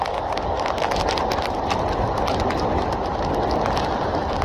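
Rough sea rushing and splashing along the side of a fishing boat under way in a strong wind. Wind buffets the microphone throughout, with many short sharp crackles over the steady rush.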